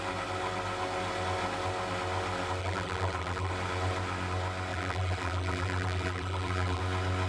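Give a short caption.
A 1x30 belt sander running steadily, a constant motor hum under the hiss of the abrasive belt, as a steel knife blade is pressed against the belt's edge over the platen to grind a random rock pattern into the blade.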